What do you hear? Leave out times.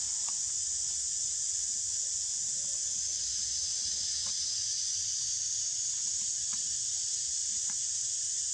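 Steady high-pitched drone of an insect chorus, swelling gently every so often.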